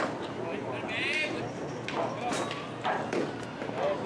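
A sharp leather pop of a baseball hitting the catcher's mitt just after the start, the loudest sound here, followed by two more sharp knocks around the middle and near the end, with faint voices in the background.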